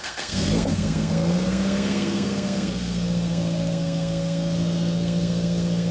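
1989 Toyota MR2's supercharged 1.6-litre four-cylinder engine, running through a new Fujitsubo Legalis-R exhaust: it cranks for about a second, catches, runs a little fast briefly, then settles into a steady idle.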